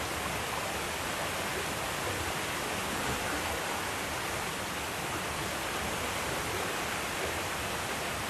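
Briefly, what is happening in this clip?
Waterfall: falling water rushing in a steady, loud, unbroken roar.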